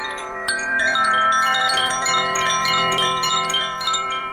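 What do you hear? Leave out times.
Metal chimes struck over and over, many ringing tones overlapping and hanging on.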